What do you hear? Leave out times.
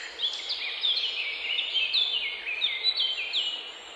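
Birds chirping.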